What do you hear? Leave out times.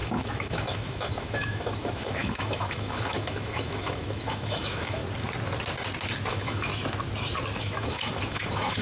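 Close-miked eating by hand: fingers working through rice and pulling apart roasted chicken, with scattered small clicks, smacks and rustles.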